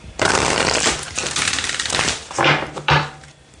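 Tarot deck being riffle-shuffled by hand: a rapid run of flicking cards for about two seconds, followed by two brief shorter card sounds as the deck is brought back together.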